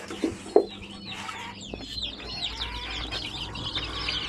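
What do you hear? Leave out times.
A brood of baby chicks peeping nonstop, a dense chorus of high, short, falling chirps, with a couple of sharp knocks.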